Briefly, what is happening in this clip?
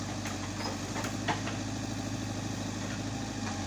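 Caterpillar 422F backhoe loader's diesel engine running steadily while the backhoe digs, its pitch dipping briefly now and then as the arm works. Occasional short knocks from the bucket and linkage.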